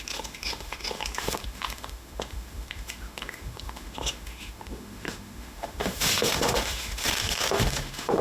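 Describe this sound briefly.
Clear plastic wrap crinkling and crackling in irregular bursts as a cat claws and bites through it at pieces of tuna.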